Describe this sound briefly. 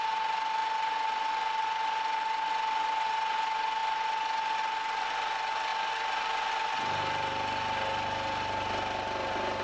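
Milling machine running.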